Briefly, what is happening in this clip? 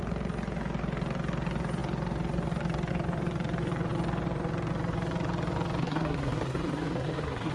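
Rescue helicopter hovering close by: a loud, steady rotor chop with an engine hum underneath.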